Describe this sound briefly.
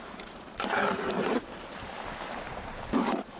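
Boiled noodles being tipped into a large metal pot of thick masala and mixed in: several bursts of wet, squelching handling noise with a few sharp clicks.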